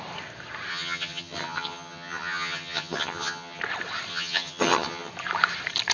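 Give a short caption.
Hands squeezing and kneading a thick slurry of wet charcoal sand in a plastic basin: wet squelching and sloshing, with many small sharp pops and snaps.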